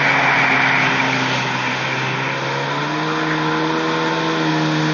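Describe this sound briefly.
Yamaha SuperJet stand-up jet ski's two-stroke engine running under way, its pitch rising and falling with the throttle.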